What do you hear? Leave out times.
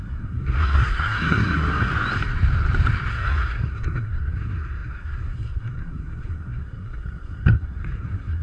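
Freefall wind rushing loudly over a skydiver's helmet-mounted camera.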